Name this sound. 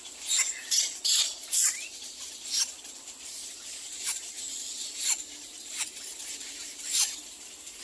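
egret chick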